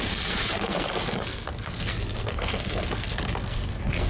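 Ice cubes tumbling out of a plastic bag into a plastic cooler, clattering against each other and the cooler walls: a dense rattle at first, thinning to separate clinks as the bag empties.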